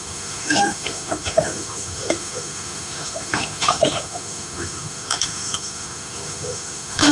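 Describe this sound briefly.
A cat crunching dry kibble from a plastic bowl: small irregular crunches and clicks.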